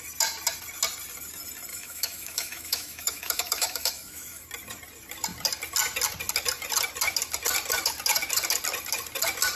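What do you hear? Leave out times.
Wire balloon whisk beating egg-yolk mayonnaise by hand in a stainless steel saucepan, its wires ticking and clicking against the pan.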